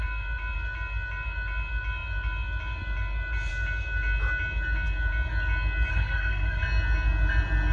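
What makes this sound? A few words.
crossing bell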